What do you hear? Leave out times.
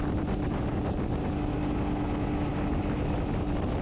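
Boat's outboard motor running steadily, with a constant hum and wind blowing on the microphone.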